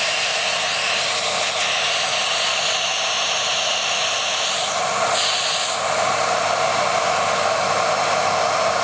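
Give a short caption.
Siemens Green Power Edition vacuum cleaner running with its hose sealed off by a vacuum gauge, so it can't get air and its motor is screaming: a steady whine over rushing air.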